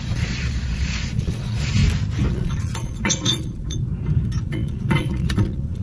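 Mostly near silence with faint, scattered metal clinks and clicks of hand tools and hardware on the tractor frame, and two sharper clinks close together about halfway through.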